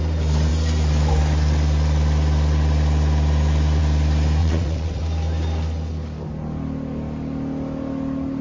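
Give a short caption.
Firewood processor's engine running steadily, a loud even drone at constant pitch.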